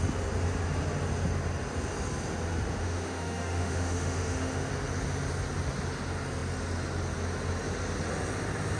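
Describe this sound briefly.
Large diesel engines of heavy Caterpillar wheel loaders running steadily with a deep drone.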